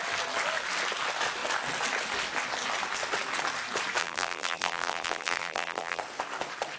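Audience applauding: dense clapping from a theatre crowd, easing off slightly near the end.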